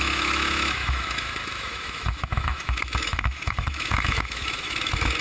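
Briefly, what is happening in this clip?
Go-kart engine running at racing speed, heard from the driver's seat, its pitch repeatedly rising and falling as the throttle opens and closes through the corners. Wind buffets the microphone in gusts, with frequent sharp knocks from the chassis.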